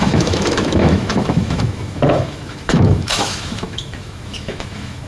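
Soft knocks, rustles and scrapes of people handling things at a table while lighting candles on an Advent wreath, the loudest a short sharp scrape about three seconds in, followed by a few faint ticks.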